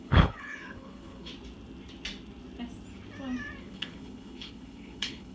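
A thump about half a second in, followed by a high animal call that falls in pitch, and a second shorter call about three and a half seconds in. A few sharp clicks are scattered through.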